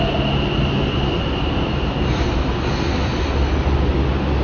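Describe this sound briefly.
Tokyo Metro 10000 series subway train pulling into an underground platform and braking to a stop.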